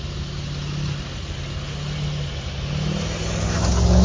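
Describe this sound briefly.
Ford F-250 pickup with a Snow Dogg VFX95II plow coming through at speed, its engine rising in pitch as it accelerates while the blade pushes and throws snow.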